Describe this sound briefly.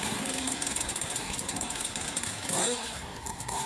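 Radio-controlled gas racing boat's small two-stroke gasoline engine running flat out as the boat speeds across the water.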